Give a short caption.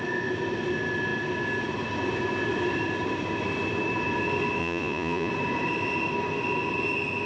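Steel coal hopper cars rolling past with their wheels squealing in several steady, high, overlapping tones over the rumble of the train, the flange squeal of wheels rounding a tight curve.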